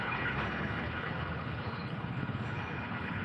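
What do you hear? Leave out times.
Dense road traffic noise from a jam of buses, microbuses and motorcycles running and creeping along.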